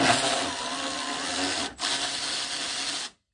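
Milwaukee cordless electric ratchet running, backing out the front bumper's mounting screws. It runs in two spells with a short break about one and a half seconds in, and stops suddenly about three seconds in.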